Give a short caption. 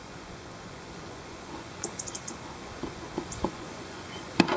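Sharp knocks and taps from a metal splicing fid and rope being worked on a metal tabletop, a handful spread out.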